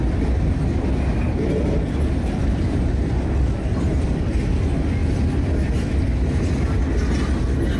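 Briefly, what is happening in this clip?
Freight train boxcars rolling past: a loud, steady rumble of steel wheels on rail, with scattered clicks as the wheels pass over rail joints.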